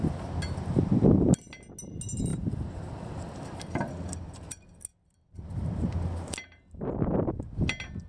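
Metal brake pad abutment clips being pushed and snapped into a disc brake caliper bracket by hand: several light metallic clicks and clinks over handling noise.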